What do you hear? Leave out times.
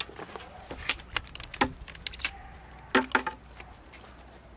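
Intermittent clinks and knocks of objects being handled.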